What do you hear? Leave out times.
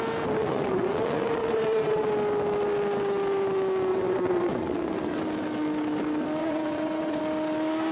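Sport bike engine running hard at track speed. Its note rises and falls through the corners.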